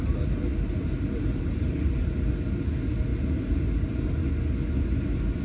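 Boeing 737-800 cabin noise during approach, heard from inside the cabin: a steady low rumble of engines and airflow with faint steady whining tones above it.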